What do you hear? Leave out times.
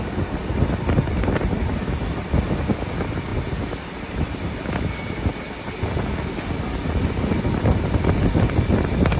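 Train hauled by steam locomotive 3801 running, heard from on board.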